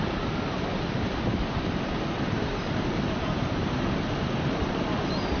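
Steady rushing of falling and churning water from Niagara Falls and the whitewater below, with wind buffeting the microphone.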